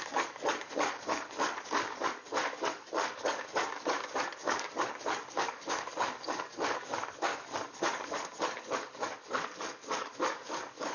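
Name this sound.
peanuts in bowl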